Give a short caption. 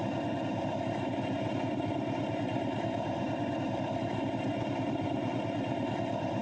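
The locomotive engine of a 7½-inch gauge ride-on miniature train runs steadily as the train travels along the track, with a fast, even pulsing and a steady hum.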